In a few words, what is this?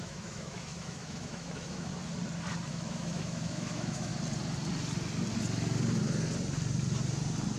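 engine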